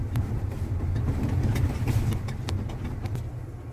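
Car engine and road noise heard from inside the cabin while driving slowly: a steady low rumble with a few faint ticks, easing slightly toward the end.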